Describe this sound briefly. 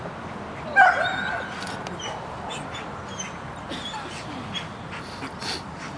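A dog whining and yipping in short high-pitched calls.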